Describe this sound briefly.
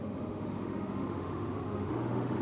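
Honda Deauville's V-twin engine running as the motorcycle is ridden, its pitch rising and falling with the throttle.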